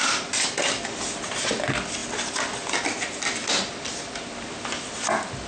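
Tarot cards being drawn from the deck and laid down on a wooden table: a few sharp snaps and taps with soft sliding between, the loudest just after the start and others near the middle and near the end.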